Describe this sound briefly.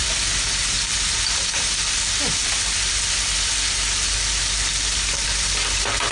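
Shrimp sizzling in oil in a nonstick frying pan, a steady hiss.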